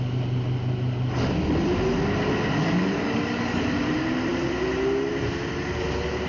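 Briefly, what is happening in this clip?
DAF city bus diesel engine idling.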